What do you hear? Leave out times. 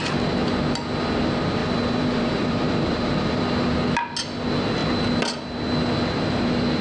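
Sharp taps and knocks of a metal spoon and ceramic pasta bowl as risotto is plated.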